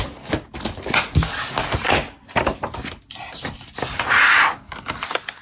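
Paper planner pages being handled and pressed onto the discs of a disc-bound planner: paper rustling and sliding, with a string of sharp clicks, the loudest about two seconds in, and a longer rustle about four seconds in.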